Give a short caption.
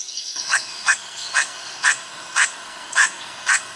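Wildlife sound bed: birds calling.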